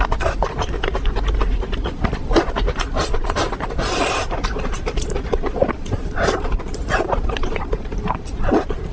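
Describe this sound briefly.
Close-miked eating.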